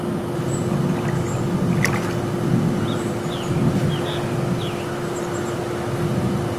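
Outdoor pool ambience: pool water lapping and sloshing in slow, uneven swells under a steady low hum, with a few short bird chirps around the middle.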